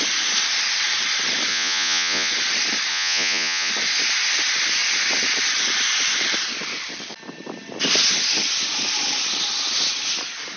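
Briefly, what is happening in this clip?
Turning tool cutting into a large wooden blank spinning on a wood lathe: a steady hiss of shavings coming off the wood.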